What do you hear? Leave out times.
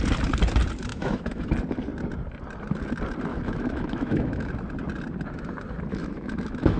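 Mountain bike riding down a rough dirt trail: tyres rolling over roots and stones.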